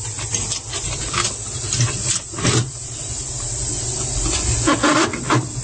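Hands handling wiring and plastic parts at a no-frost refrigerator's evaporator coil: scattered clicks, taps and rustles, several of them about five seconds in, over a steady hum and hiss.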